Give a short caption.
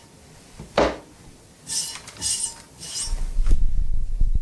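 Hands handling a leather-hard clay cup at a stopped pottery wheel.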